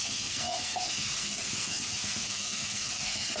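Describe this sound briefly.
Chopped onion, carrot and cabbage sizzling steadily in oil in a frying pan, with a few faint scrapes and taps of a slotted spatula as the vegetables are stirred.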